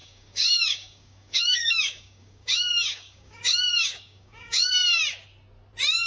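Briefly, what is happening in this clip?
A string of animal calls: a few drawn-out calls.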